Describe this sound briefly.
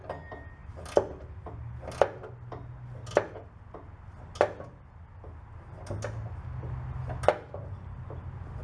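Hand wrench tightening the upper mounting nut and bolt of a rear shock absorber.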